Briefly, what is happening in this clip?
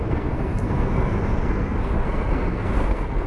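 Steady wind rush over the camera microphone with the engine and tyre noise of a TVS scooter riding at highway speed.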